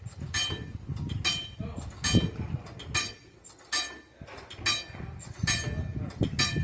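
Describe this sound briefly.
Wig-wag level crossing signal in operation.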